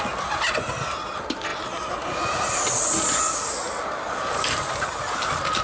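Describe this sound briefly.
Chickens clucking.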